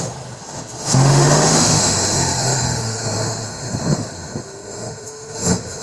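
Off-road trial vehicle's engine revving hard under load in deep mud, with a loud surge about half a second in and another near the end.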